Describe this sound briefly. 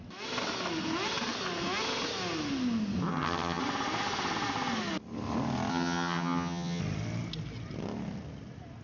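Several motorcycle engines revving, their pitch climbing and falling again and again as the throttles are blipped.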